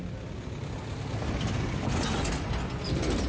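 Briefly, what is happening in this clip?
A truck towing an enclosed cargo trailer passes close by, its engine rumble building.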